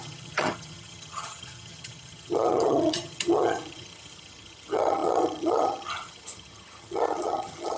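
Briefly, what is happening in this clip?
Pet dogs barking to be let in, in short runs of a few barks each, five runs in all.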